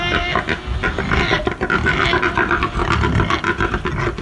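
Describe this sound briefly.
Pigs grunting rapidly.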